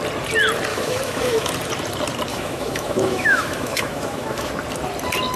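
Coconut water trickling from a bowl onto grated coconut in a steel bowl, with a hand squeezing and squelching the wet coconut to press out coconut milk; faint.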